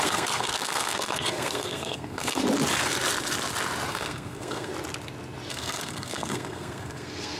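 Plastic packaging and bubble wrap crinkling as it is handled and unwrapped, in dense bursts of crackle during the first couple of seconds, then quieter rustling as a soft fabric pouch is opened.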